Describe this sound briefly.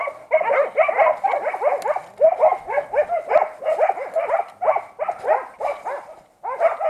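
Hunting dogs barking in rapid, overlapping calls.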